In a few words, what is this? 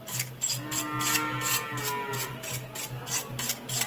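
brush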